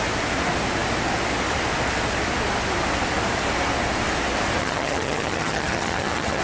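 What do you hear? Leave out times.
Heavy tropical rain pouring down, a steady dense hiss with no let-up.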